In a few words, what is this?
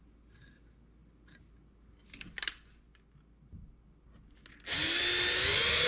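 cordless drill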